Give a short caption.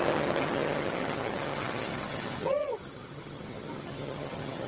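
Ocean surf breaking on a sand beach: a steady rush of waves.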